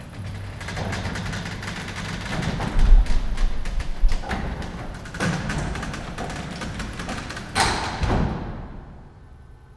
Poznan, underground parking lot - garage door
opening and closing the automatic gate to the garage
Poznań, Poland, August 2012